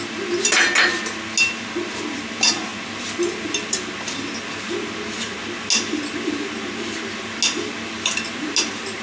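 Hand mixing rava and maida with hot water in a steel bowl, with a short rush as water is poured from a steel pot about half a second in. After that come sharp clinks every second or two from glass bangles and the hand striking the steel bowl.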